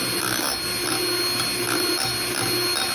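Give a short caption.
Electric hand mixer running steadily with a high whine, its twin beaters whipping eggs and sugar in a glass bowl to a thick, ribbony stage.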